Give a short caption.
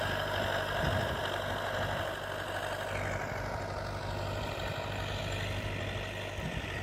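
T-40AP tractor's air-cooled diesel engine running steadily under load as it pulls a rail drag across a ploughed field, working a little hard on the uphill stretch.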